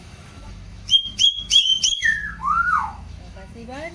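Hill myna calling: four sharp, high whistled notes in quick succession about a second in, followed by a falling whistle and an arched rise-and-fall note.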